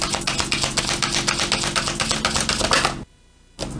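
A tarot deck being shuffled by hand: a quick, even run of card clicks, about ten a second, with a sharper snap just before it stops about three seconds in and a brief rustle near the end.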